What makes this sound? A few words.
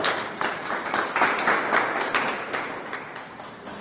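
clapping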